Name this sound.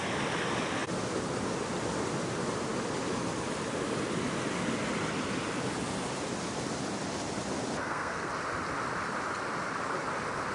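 creek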